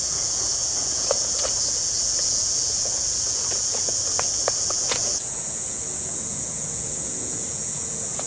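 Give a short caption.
A steady, high-pitched insect chorus.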